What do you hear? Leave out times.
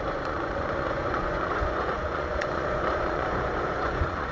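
Motorised rally trike running at speed over rough grass, its motor droning steadily with a rumble from the bumpy ground.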